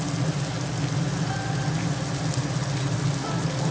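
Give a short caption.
Onions, tomatoes and green chillies frying in oil in a pot, a steady sizzle with fine crackles, over a steady low hum.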